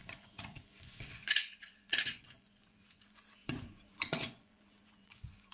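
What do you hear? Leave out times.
Scattered metallic clicks and clinks of a small precision screwdriver, loose screws and a power supply's perforated sheet-metal case being handled as the unit is taken apart.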